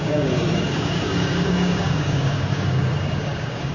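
A man's voice speaking through a PA system, with a steady hum underneath.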